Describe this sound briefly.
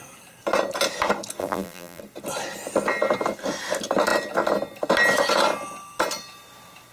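Metal radio mounting bracket and screws clinking and rattling as the bracket is held up and screwed in with a screwdriver. The clatter comes in several spells.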